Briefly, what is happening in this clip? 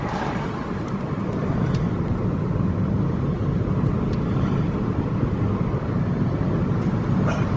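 Steady rumble of a moving car's engine and tyres, heard from inside the cabin.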